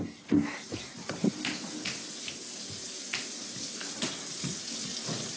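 Water running steadily from a tap into a sink, with scattered light clicks and knocks.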